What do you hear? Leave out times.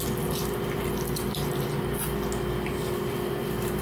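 A person biting into and chewing a slice of meat-loaded pizza: faint wet mouth sounds with a few small clicks, over a steady low hum.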